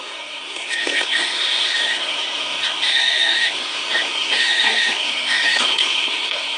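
Failed hard drives running with their covers off: a high-pitched tone beeps on and off in pulses of about half a second to a second, broken by sharp clicks, the loudest two near the end.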